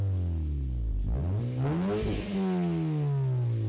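2012 Honda Civic Si's 2.4-litre four-cylinder engine revved while parked, heard at the exhaust. The revs fall back from a blip, climb sharply in a second rev about one and a half seconds in, then drop back slowly.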